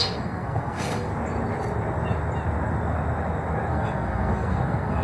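Steady outdoor background noise, with a short high chirp under half a second in and a brief scuffing noise about a second in.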